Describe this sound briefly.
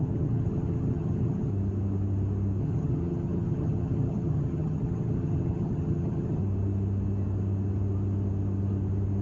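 Turboprop airliner's engine and propeller running steadily in flight, heard inside the cabin: a loud, even low drone with a strong humming tone and its overtones over a rumble.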